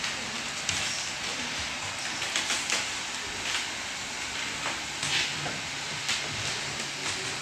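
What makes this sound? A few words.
background noise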